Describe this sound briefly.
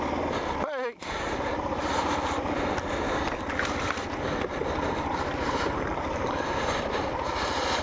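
Single-cylinder dual-sport motorcycle engine running steadily at low to moderate revs while the bike picks its way over a rough dirt track.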